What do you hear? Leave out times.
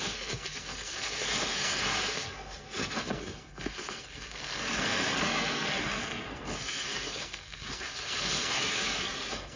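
A soft foam grout sponge soaked with dish soap squeezed and kneaded by hand in soapy water.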